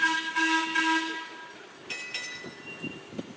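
Air horn on a departing electric railway train sounding one steady blast of about a second and a half. Two brief higher squeaks follow about a second later over the low rumble of the moving cars.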